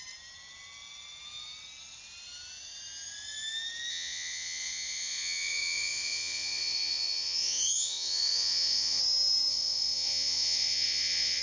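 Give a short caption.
Align T-Rex 600 RC helicopter spooling up.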